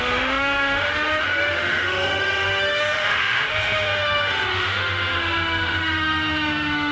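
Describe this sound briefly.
Carburetted 600cc inline-four engine of a Honda CBR600 F4 racing motorcycle under race load, heard from on board with heavy wind rush.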